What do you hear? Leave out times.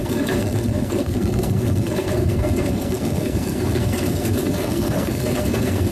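Wire shopping cart being pushed over parking-lot pavement: a steady rumble and rattle of its wheels and basket.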